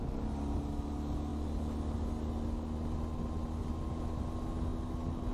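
Benelli TRK 502X's 500 cc parallel-twin engine running at a steady cruise, its note held steady over a constant low rumble.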